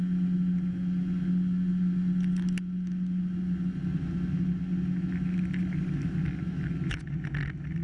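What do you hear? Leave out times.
Outboard motor pushing an aluminium jon boat along, running steadily at cruising speed.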